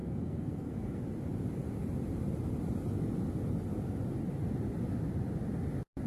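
Steady noise of wind buffeting the microphone mixed with the roar of sea surf, heaviest in the low range. The sound cuts out completely for an instant about five and a half seconds in.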